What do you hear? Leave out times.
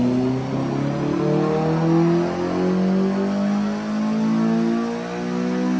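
Honda Civic Type R FN2's K20 four-cylinder engine running on a chassis dyno, its engine note climbing slowly in pitch, dipping, and climbing again as the revs rise.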